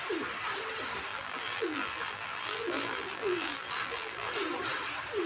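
Domestic pigeons cooing: a run of low coos, each sliding downward in pitch, about one a second and sometimes overlapping.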